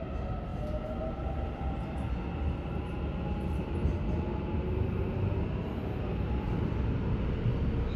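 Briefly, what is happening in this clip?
Korail Bundang Line EMU pulling away, its Toshiba IGBT VVVF inverter traction motors whining in several tones that glide upward in pitch as the train accelerates, over a rumble of wheels and running gear that grows steadily louder.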